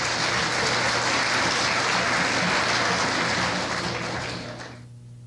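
A lecture-hall audience applauding, the clapping steady and then dropping away quickly near the end.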